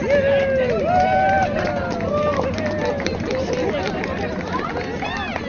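A crowd of people talking and calling out over one another: a hubbub of many overlapping voices, with no single voice clear.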